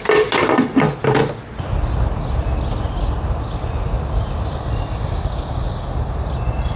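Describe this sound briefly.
Kabsa broth and rice bubbling in a stainless steel pressure cooker pot.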